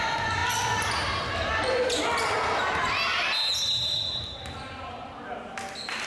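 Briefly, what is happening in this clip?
Basketball being dribbled on a hardwood court, with players and spectators calling out in an echoing gym.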